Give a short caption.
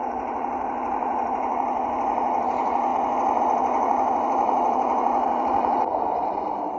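Simulated ZIL-131 V8 truck engine from an RC model's sound module, played through a small speaker and running steadily.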